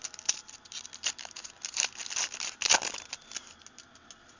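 Foil wrapper of a Donruss Elite Extra Edition baseball card pack being torn open and crinkled by hand: a dense run of crackles that thins out after about three and a half seconds.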